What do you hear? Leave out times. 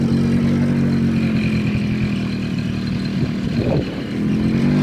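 Vehicle engine heard from on board while driving.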